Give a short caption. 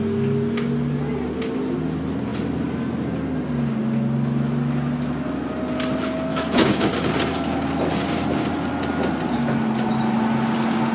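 Diesel engine of a New Flyer D40LF city bus heard from on board, its note rising and falling as the bus speeds up, shifts and slows.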